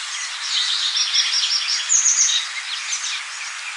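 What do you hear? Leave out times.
Songbirds singing.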